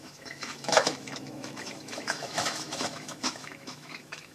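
Someone chewing a bite of breaded chicken nugget while picking up and turning over a cardboard food box. There is a sharp handling noise about a second in, then softer clicks and rustles.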